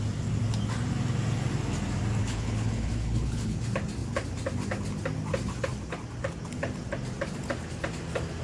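Snap-off utility knife slicing through a cactus stem over a steady low hum, with a run of evenly spaced light clicks, about three a second, from about halfway in.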